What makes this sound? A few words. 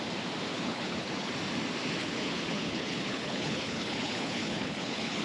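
ocean waves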